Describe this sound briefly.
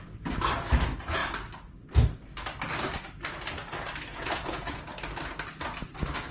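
Groceries being put away on pantry shelves by hand.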